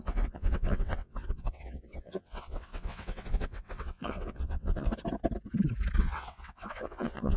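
Kitchen knife chopping wild garlic leaves on a plastic cutting board: a rapid, uneven run of short knife taps and scrapes.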